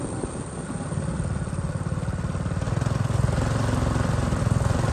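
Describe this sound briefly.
Coleman minibike's small engine running as the bike rides along.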